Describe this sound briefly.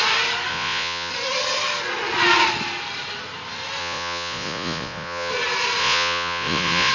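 Six brushless motors and propellers of a Foxtech Cicada FPV racing hexacopter whining in flight, the pitch rising and falling with the throttle.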